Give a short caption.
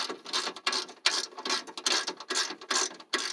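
Socket ratchet wrench clicking rapidly as it is swung back and forth to run a bolt into the radiator support.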